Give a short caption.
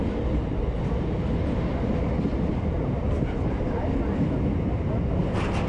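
A MEMU electric multiple-unit passenger train running, heard from its open coach doorway: a steady, loud rumble of wheels on rail.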